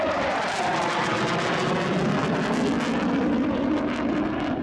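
Panavia Tornado's twin RB199 turbofans in afterburner during a fly-by, a loud jet roar whose pitch falls in the first second as it passes and goes away. Crackling near the end.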